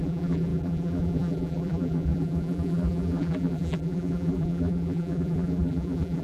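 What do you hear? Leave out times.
Steady cabin noise inside a Boeing 777-200 airliner in flight shortly after takeoff: a low, even roar of jet engines and airflow, with a faint steady whine above it.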